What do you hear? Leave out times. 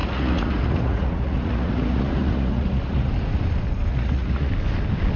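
Wind buffeting the microphone of a mountain bike's action camera over the steady rumble of riding on a rough trail, with a few sharp knocks from bumps.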